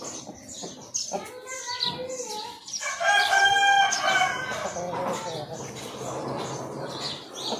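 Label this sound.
rooster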